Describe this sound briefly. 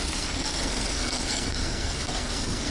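Kubota tractors' diesel engines running under a rough, steady noise.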